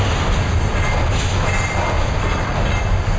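Heavy demolition machinery working on a building: a steady low rumble with a few sharp clanks of debris.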